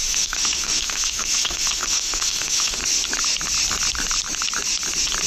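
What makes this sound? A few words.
spray can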